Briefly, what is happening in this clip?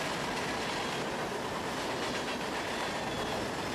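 Freight train of tank cars, hoppers, gondolas and flatcars rolling past: a steady rumble of steel wheels on rail, with clicking over the rail joints and short high wheel squeals now and then.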